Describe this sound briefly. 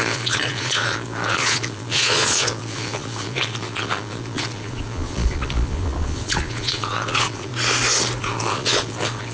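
A person eating pizza fast and close up: chewing and biting with irregular crunches and wet mouth clicks, over a steady low hum.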